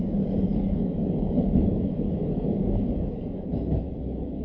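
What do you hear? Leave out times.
A diesel railcar running on the Hidaka Main Line, heard from inside the carriage: a steady engine drone mixed with wheel and rail noise.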